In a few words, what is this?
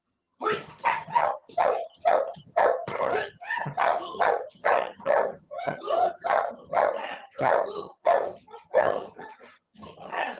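dog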